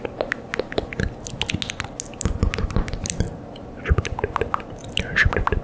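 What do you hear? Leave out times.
Close-miked mouth sounds: a rapid, irregular run of wet tongue clicks and lip smacks.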